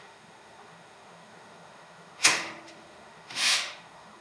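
Filler spreader worked over fresh body filler on a steel car fender: a sharp click about halfway through, then a short scraping swipe near the end.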